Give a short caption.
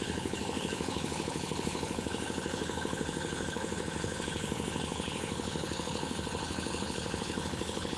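A small engine running steadily at a constant speed, a low hum with a fast, even beat.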